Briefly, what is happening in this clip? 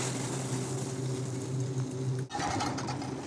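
Skis scraping and swishing on hard-packed snow as a skier turns through slalom gates.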